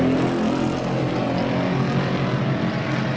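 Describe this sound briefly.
A pack of racing pickup trucks running hard around an oval track: many engines at once, their pitch rising and falling, swelling a few times as the pack passes by.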